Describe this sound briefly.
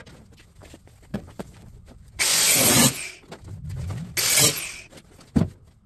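Sheet-metal truck roof being shifted and lifted off the cab.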